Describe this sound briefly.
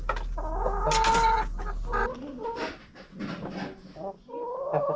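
Chickens in a coop clucking: a string of short calls.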